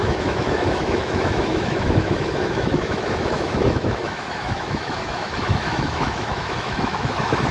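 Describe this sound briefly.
Express passenger train running at speed, heard from an open coach doorway.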